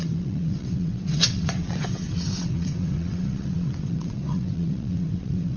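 Pages of a hardcover picture book being turned: a few soft paper rustles and flicks, the sharpest about a second in, over a steady low hum.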